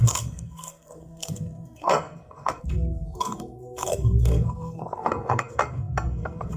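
A person eating rice and beef with his fingers close to the microphone: chewing and biting, with many short sharp mouth clicks, over a low rumble that comes and goes.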